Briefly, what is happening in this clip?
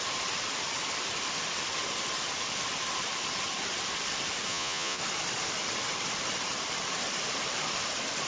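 Large horizontal band sawmill running, its blade cutting lengthwise through a big log of red incense wood with a steady hiss and a faint whine.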